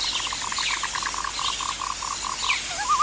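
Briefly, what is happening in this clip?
Nature ambience of frogs calling, with insect and bird chirps.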